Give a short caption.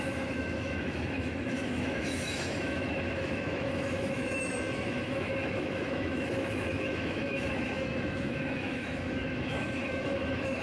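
BNSF double-stack intermodal freight train rolling steadily past, a continuous rumble of steel wheels on rail with a sustained wheel squeal over it.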